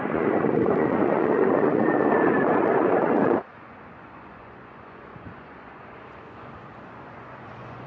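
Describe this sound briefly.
Jet engine noise of a formation flypast, a large twin-engine jet with fighter jets, swelling to a loud rush with a faint, slowly falling whine.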